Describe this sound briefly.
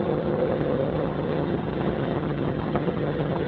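Aprilia Tuono V4 1100 Factory's V4 engine running at steady mid revs while cruising, its pitch drifting gently up and down.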